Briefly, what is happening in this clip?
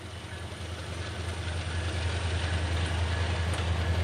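Union Pacific freight train's diesel locomotives pulling out slowly, with a steady low engine drone.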